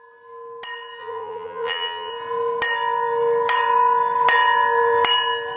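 Bell-like chime tones ringing steadily and growing louder, re-struck six times with the strikes coming gradually faster.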